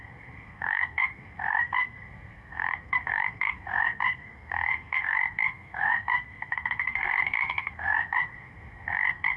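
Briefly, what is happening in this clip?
Frogs croaking.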